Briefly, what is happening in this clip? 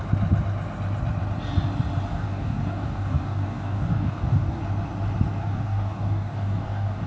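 Kobelco SK330LC excavator's Mitsubishi 6D16 7.5-litre diesel running steadily, with a whine above the engine note as the boom and bucket are worked.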